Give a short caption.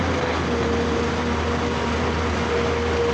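Tata Hitachi 200 excavator's diesel engine running steadily under a low hum and a fainter higher tone, with a sharp knock of rock now and then.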